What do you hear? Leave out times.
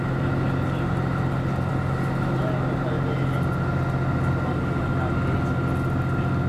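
Series 85 diesel express train running at speed, heard from inside the front cab: a steady low engine and drive hum with a thin high whine over it, and occasional light clicks from the wheels and track.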